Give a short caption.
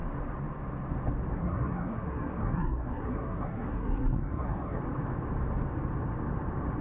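Car engine and tyre noise heard from inside the cabin while driving. The low engine hum climbs slowly.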